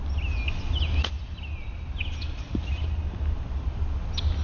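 A golf club striking the ball on a short chip shot: one crisp click about a second in, over a steady low rumble, with short bird chirps around it.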